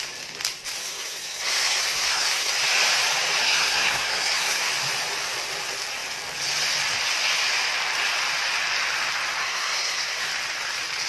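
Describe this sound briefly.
Black rice dosa batter sizzling on a hot tawa as it is poured and spread with a ladle.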